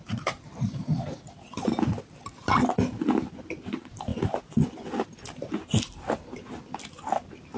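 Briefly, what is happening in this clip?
Close-up biting and chewing of water-soaked terracotta clay pot pieces: irregular crisp crunches and grinding.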